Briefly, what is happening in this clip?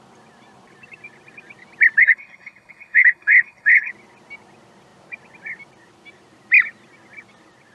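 European bee-eaters calling: many short calls in quick clusters.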